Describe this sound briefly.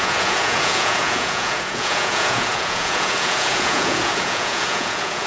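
Torrential rain falling on a moving car's roof and windscreen, heard from inside the cabin, mixed with the rush of tyres through flooded road water. A steady, loud noise with brief slight dips in level.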